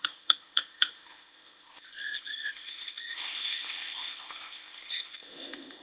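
Water poured from a bucket, splashing into a shallow pool, in a steady rush lasting about two seconds. It is preceded by five sharp knocks, about four a second, over a steady high insect-like buzz.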